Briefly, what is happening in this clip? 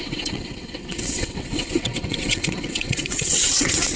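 Irregular rustling and crackling close to the microphone.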